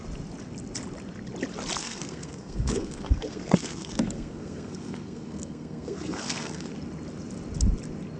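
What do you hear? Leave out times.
Paddling a canoe.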